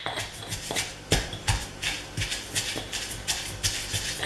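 Stone pestle pounding in a granite mortar, crushing fried dried red chillies, salt, tamarind, curry leaves and onion into sambol. It makes a steady rhythm of dull thuds, two or three a second.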